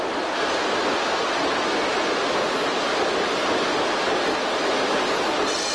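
Sawmill machinery running: a steady, even noise with no distinct tones or knocks.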